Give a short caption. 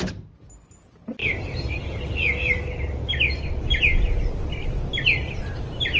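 An interior door being worked by its metal lever handle.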